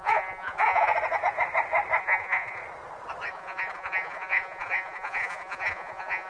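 Red grouse calling: a loud opening note, then a fast stuttering run of croaking notes, about six a second, that slows and fades into a slower 'go-back, go-back' series.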